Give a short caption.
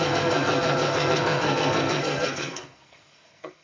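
Singer Talent domestic sewing machine running at a steady speed and stitching a hem, with a rapid even stitch rhythm.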